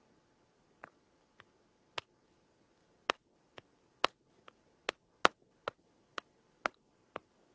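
A string of sharp, uneven clicks, starting about half a second in and coming roughly two a second, some louder than others, against a quiet small room.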